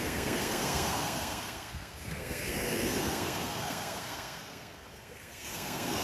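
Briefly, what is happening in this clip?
Small waves breaking and washing up a sandy beach.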